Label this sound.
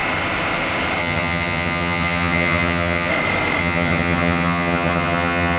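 bus engine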